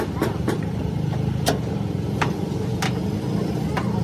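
An engine running steadily. A quick run of light ticks dies away in the first second, followed by four sharp knocks less than a second apart.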